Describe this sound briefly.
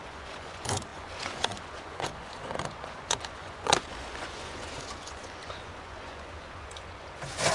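A green sapling being cut with a knife and handled in the woods: scattered sharp cracks and crackles over a steady outdoor hiss.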